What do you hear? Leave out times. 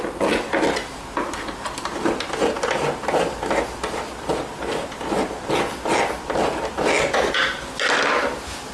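Hand screwdriver driving the screws back into the housing of a 3M Cantata 700 tape cartridge: a run of small clicks, taps and scrapes of the driver and screws.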